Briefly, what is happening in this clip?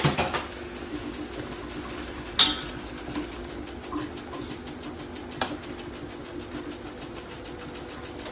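Stainless-steel pots, a mesh strainer and tongs knocking and clattering a handful of times as cooked pasta is tipped from one pot into another and tossed, over a steady low hum.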